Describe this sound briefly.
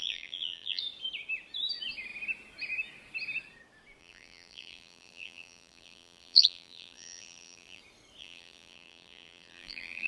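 Small songbirds chirping and twittering in quick, busy phrases, coming in three long runs with quieter stretches between.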